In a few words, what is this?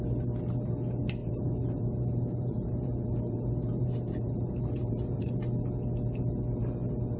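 citrus press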